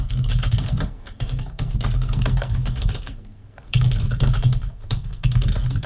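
Rapid typing on a computer keyboard: a quick run of key clicks with a short pause about two-thirds of the way through.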